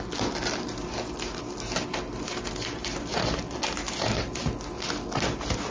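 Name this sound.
plastic mailer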